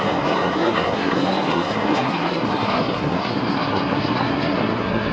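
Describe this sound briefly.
Boeing 737-300's CFM56-3 turbofan engines at takeoff climb thrust as the jet passes close overhead and moves away: a loud, steady roar with thin high whining tones from the fans.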